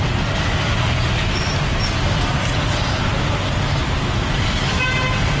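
Steady low rumble of a motorbike tuk-tuk riding in traffic, engine and road noise together. A vehicle horn toots briefly near the end.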